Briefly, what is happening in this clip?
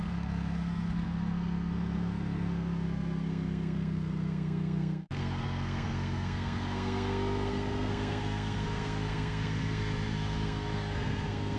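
Ducati Diavel motorcycle engine running under way, its pitch rising and settling several times as the throttle opens and closes.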